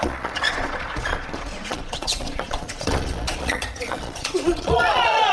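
Table tennis ball clicking off the rackets and table at an irregular pace during a doubles rally, over a low background hum of the hall. A loud voice breaks in during the last second.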